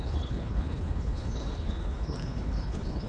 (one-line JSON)
{"title": "Braník woodland, a stormy night, rain and wind, Nad Údolím, Praha, Czechia - Dawn birds, woodpeckers and a heavy train", "date": "2022-04-08 06:31:00", "description": "Recorded from the stream. A tram moans in the valley below. Wind gust rustle the dry leaves and traffic noise grows. A longer close train rumbles and rattles past. It’s bass frequencies are quite heavy. Robins and great tits continue to sing and woodpeckers (probably great spotted woodpeckers) have started drumming on two different trees – higher and lower pitched. At dawn most birds sing but there is an order to when each species starts. Woodpeckers seem to be later than others.\nListening over time this woodland has a reasonable diversity of birds. But the constant traffic creates a sonic fog that makes them difficult to hear. I wonder if this effects how they hear each other.", "latitude": "50.03", "longitude": "14.41", "altitude": "212", "timezone": "Europe/Prague"}